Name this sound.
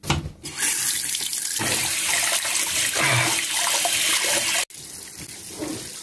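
water tap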